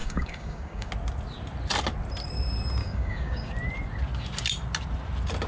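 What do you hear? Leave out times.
Scattered clicks and knocks of plastic and metal as hands work at a Subaru WRX fuel pump assembly lifted out of the tank, prying at its clips and fittings.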